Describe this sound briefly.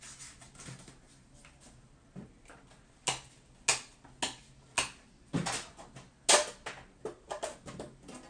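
Irregular clicks, taps and rustles of hands working a metal trading-card tin: the tin and its lid clacking as they are opened and set down, and cards being slid out and handled.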